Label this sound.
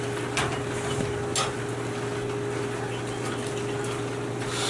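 miter saw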